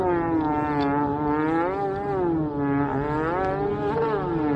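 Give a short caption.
Motorboat engine running.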